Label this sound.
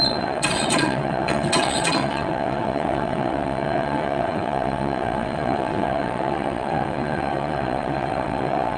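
test pump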